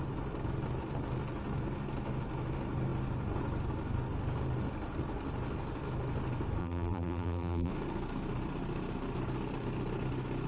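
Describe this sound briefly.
1969 Evinrude 25 HP two-cylinder two-stroke outboard running steadily at low speed, its lower unit in a tub of water.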